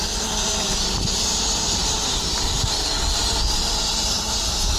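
Small quadcopter's brushed coreless motors and propellers whining as it hovers and is flown, with wind rumbling on the microphone.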